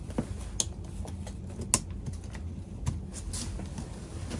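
Light, irregular clicks and taps of a coiled steel recoil spring and a plastic Husqvarna 288 XP chainsaw starter housing being handled as the spring is worked into the housing, over a low steady hum.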